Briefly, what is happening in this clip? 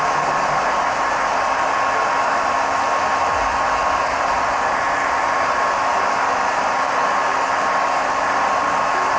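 A 2000-watt hair dryer running steadily, blowing onto artificial latex leaves: an even rush of air with a steady whine on top.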